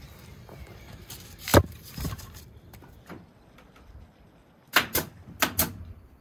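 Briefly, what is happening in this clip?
Sharp wooden knocks and clacks, about ten spread irregularly, some in quick pairs, as of split firewood logs being handled and knocked together.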